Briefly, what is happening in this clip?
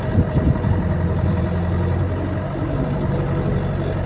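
Caterpillar excavator's diesel engine running steadily, heard from the operator's cab.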